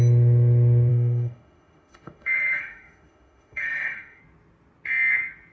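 A steady low electrical hum cuts off about one and a half seconds in, followed by three short, harsh data bursts about 1.3 seconds apart: the Emergency Alert System end-of-message (EOM) tones that close a warning broadcast, played through a TV's speaker.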